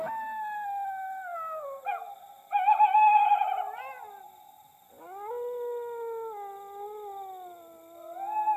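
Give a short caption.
Long, drawn-out howls, three in a row, each sliding slowly down in pitch.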